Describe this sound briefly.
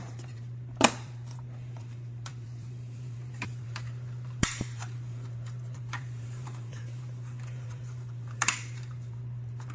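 Sharp, irregular clicks and knocks of hard plastic as a car dash bezel and its trim clips are handled and pressed into place, over a steady low hum.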